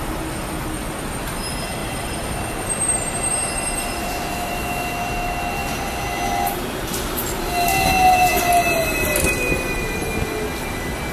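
Hong Kong double-decker electric tram rounding a curve, its steel wheels squealing on the rails in several high tones over a low rolling rumble. It is loudest as it passes about seven and a half seconds in, when one squeal tone slides down in pitch.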